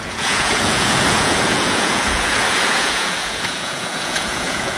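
Small surf waves washing up the sand, swelling about half a second in and easing off over the next few seconds, with wind buffeting the microphone.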